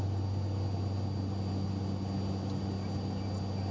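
Steady cabin drone of a turboprop airliner in flight: an even, deep hum from the engines and propellers, with a faint steady high whine above it.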